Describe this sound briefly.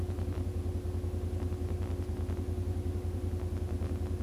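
ATV engine idling steadily: an even low hum with a steady higher tone above it.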